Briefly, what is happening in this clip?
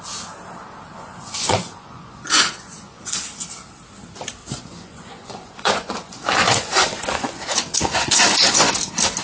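Irregular rustling, scraping and clicking from hands handling objects close to the microphone.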